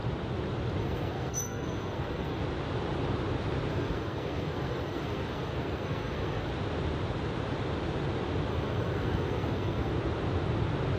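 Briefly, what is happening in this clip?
Steady wash of breaking surf from a typhoon swell.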